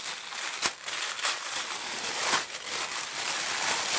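Tissue paper rustling and crinkling as hands unwrap a package, with several sharper crackles, the sharpest about a second in.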